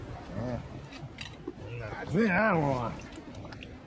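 A man's voice making short sounds with a wavering pitch but no clear words. The longest and loudest comes a little past the middle. There are a few faint clicks around them.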